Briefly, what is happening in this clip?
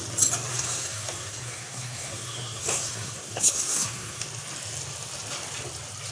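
A spoon stirs fresh cream into chicken pieces in a thick gravy in a nonstick pot, with faint sizzling underneath. The spoon scrapes against the pan a few times.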